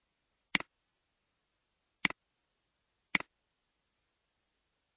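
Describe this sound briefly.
Six sharp computer mouse clicks at irregular intervals.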